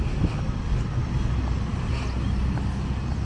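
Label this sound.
road traffic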